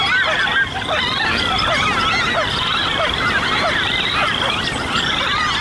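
Dense spring marsh chorus of birds and frogs calling together: many overlapping chirps and calls, with a high pulsed trill repeating about once a second.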